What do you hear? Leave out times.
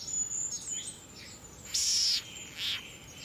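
Many small birds chirping in short, sharp notes throughout.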